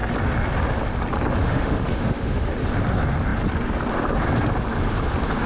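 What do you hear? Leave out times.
Wind noise on the microphone of a camera riding a mountain bike downhill at speed, over the steady crunch of tyres on loose gravel and the rattle of the bike over rocks.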